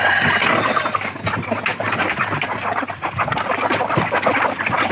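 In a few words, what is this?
chicken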